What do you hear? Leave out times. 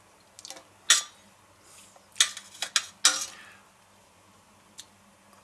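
Metal kitchen tongs clinking against a stainless steel mixing bowl as a slice of toast is dipped in egg mixture: a handful of separate sharp clinks.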